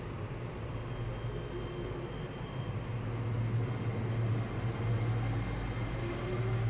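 Uijeongbu LRT train, a rubber-tyred automated light-metro car, pulling out of the station and running past close by: a loud, steady rushing noise over a low hum, with a rising motor whine near the end.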